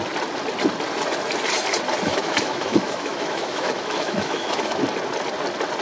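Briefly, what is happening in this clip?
Heavy rain beating on a car's windshield and roof, heard from inside the car, with many sharp taps of drops on the glass over a steady rush.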